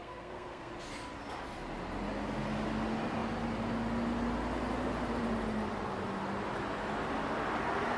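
Traffic on a wide city road. About two seconds in, a vehicle's engine grows louder, its note rising a little and then falling back, over a steady hiss of tyres.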